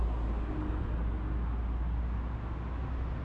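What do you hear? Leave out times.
Street ambience with traffic.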